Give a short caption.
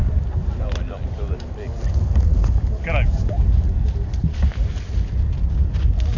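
Low wind rumble on the microphone, with scattered rustles and clicks and the faint, indistinct voices of people talking at a distance.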